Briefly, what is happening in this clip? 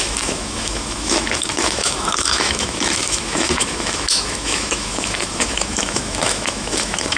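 Close-miked chewing of crusty Turkish pide (a baked flatbread with meat, peppers and cheese), with irregular crisp crunches of the crust and soft mouth sounds.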